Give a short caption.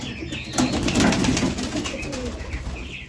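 Domestic pigeons on the ground.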